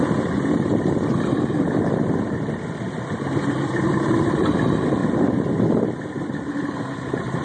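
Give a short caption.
Boat engine running steadily, a low, even drone throughout.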